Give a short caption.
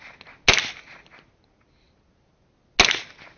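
Pistol-caliber carbine fired in fast strings, about fourteen shots.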